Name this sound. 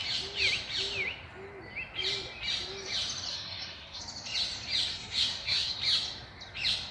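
birds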